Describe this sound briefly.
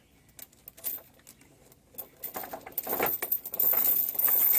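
Steel link chain clinking and rattling in irregular bursts as it is handled around a car jack and a dock joist.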